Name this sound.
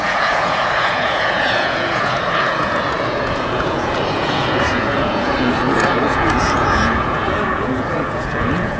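model jet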